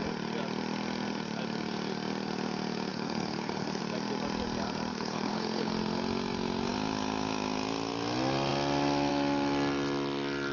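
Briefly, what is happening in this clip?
Radio-controlled model aircraft's small piston engine running, growing steadily louder.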